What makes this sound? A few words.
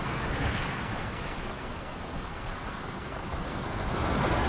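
wind and water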